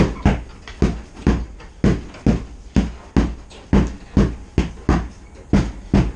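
Repeated strikes landing on a hanging heavy punching bag, a sharp thud about twice a second, often in quick pairs, each dying away briefly.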